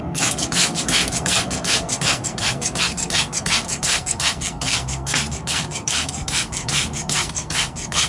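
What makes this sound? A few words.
scrubbing sponge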